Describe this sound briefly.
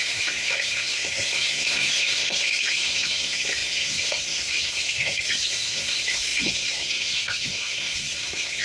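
Fish pieces frying in hot oil in a wok: a steady sizzle with small crackles and pops scattered through it.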